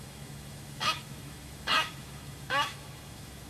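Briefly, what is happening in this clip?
Great blue heron calling.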